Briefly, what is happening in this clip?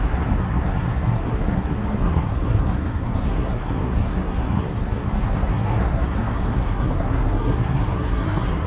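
Steady city traffic noise, a constant low rumble of passing road vehicles heard while walking outdoors.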